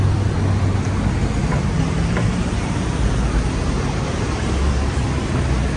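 Steady low rumble of vehicle noise with a hiss over it, and a couple of faint clicks about two seconds in.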